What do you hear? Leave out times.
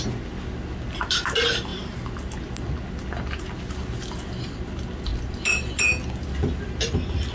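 Dachshund eating from a dish.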